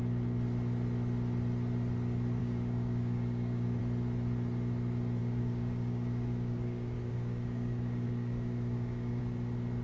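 A steady low hum with a faint hiss under it, unchanging throughout.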